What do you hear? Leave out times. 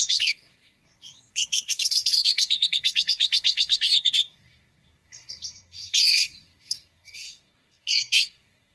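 Pet lovebirds chirping.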